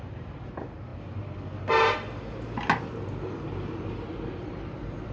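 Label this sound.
vehicle horn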